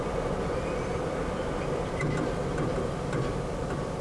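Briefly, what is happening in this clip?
Railroad crossing gate arms rising after a train, against a steady hiss.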